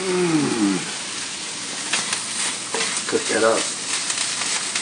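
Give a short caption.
Frozen chopped peppers and onions sizzling steadily in a very hot nonstick frying pan.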